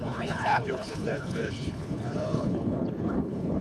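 A young child's high-pitched excited voice, calling out in the first half and briefly again past the middle, over steady wind noise on the microphone.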